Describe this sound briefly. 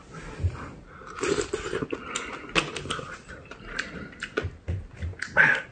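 Close-up chewing of clams from seafood ramen, with gritty crunching of sand between the teeth: the clams were not cleaned of sand.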